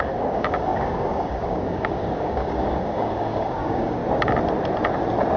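Inline skate wheels rolling on rough asphalt: a steady gritty rumble with a few sharp ticks scattered through it.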